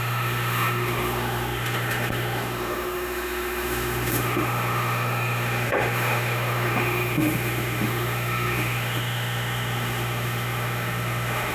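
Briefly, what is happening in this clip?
Corded electric hair clippers buzzing steadily as they run through a child's hair. A few sharp knocks break in.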